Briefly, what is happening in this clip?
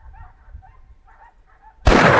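Three shotgun shots.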